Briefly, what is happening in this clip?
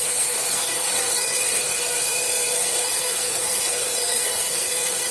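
A large horizontal band sawmill running, its band blade cutting lengthwise through a big log: a steady, hissing sawing noise over a steady hum from the machine.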